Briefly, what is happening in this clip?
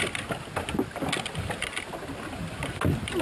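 Irregular sharp knocks and thumps in a small aluminum boat.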